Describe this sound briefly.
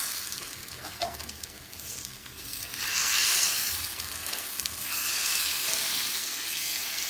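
Thin sama-rice and sago dosa batter sizzling on a very hot tawa as it is ladled on, the hiss swelling and easing several times. The fierce sizzle is the high heat that makes the batter set into a lacy, holed crepe.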